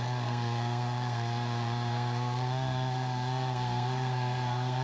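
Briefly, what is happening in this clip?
Small two-stroke chainsaw running at high revs while ripping lengthwise along a felled log to cut timbers.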